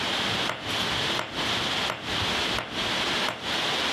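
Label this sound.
sledgehammer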